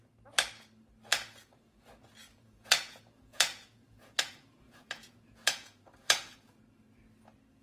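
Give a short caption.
Chef's knife chopping through king oyster mushrooms and striking a glass cutting board.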